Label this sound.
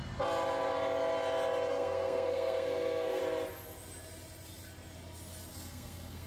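train horn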